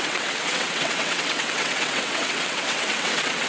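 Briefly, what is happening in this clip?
Light rain falling, a faint steady hiss with scattered drips.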